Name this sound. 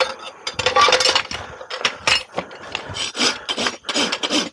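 hoof rasp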